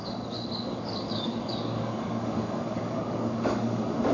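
Keihan electric train's running noise building steadily louder at the station platform, a low hum underneath, with two sharp clicks near the end. A small bird gives a quick run of short falling chirps in the first two seconds.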